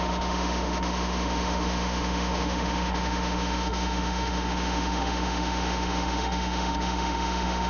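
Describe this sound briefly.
Motorized display turntable running steadily: a constant low electric hum with a faint high steady whine from its small motor.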